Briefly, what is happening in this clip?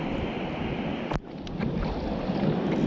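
Wind on the microphone and small waves lapping against a kayak, a steady hiss.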